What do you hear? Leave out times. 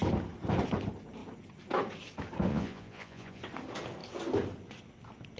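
Irregular knocks and thumps of goods being handled and loaded into the back of a vehicle, about half a dozen at uneven gaps.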